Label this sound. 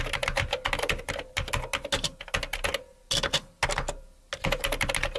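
computer keyboard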